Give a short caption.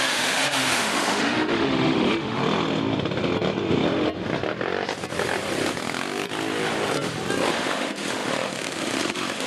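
Dirt bike engines revving up and down, mixed with the voices of a crowd of spectators.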